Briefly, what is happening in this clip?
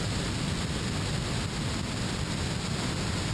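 Steady rush of wind over a wing-mounted camera microphone on a glider in flight.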